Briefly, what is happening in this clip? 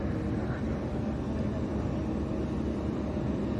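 Steady mechanical drone with a few faint steady hums underneath, like engines or machinery running. The displayed engine itself is not running.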